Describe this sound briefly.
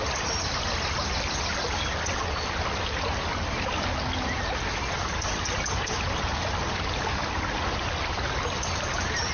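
Water pouring and splashing steadily over plastic toy vehicles on wet ground.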